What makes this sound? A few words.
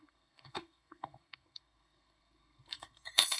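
lock picks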